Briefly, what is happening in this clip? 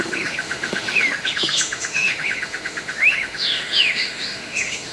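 Several small birds chirping: many short, quick, sweeping notes that overlap one another.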